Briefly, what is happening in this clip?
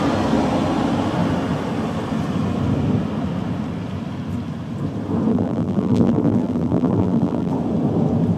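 Continuous rolling thunder over falling rain.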